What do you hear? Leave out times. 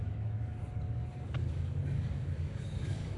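Freight train of intermodal well cars loaded with double-stacked containers rolling past at a steady speed: a continuous low rumble with the clickety-clack of wheels over the rails.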